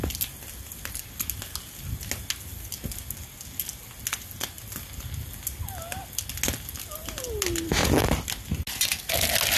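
Wood campfire crackling, with quiet irregular snaps and pops. It grows busier and louder near the end.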